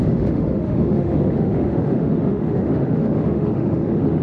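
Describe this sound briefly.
Airbus A321 landing, heard from inside the cabin.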